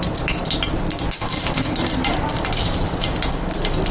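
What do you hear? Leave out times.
Slit green chillies frying in hot refined oil: a steady sizzle with scattered sharp crackles and pops.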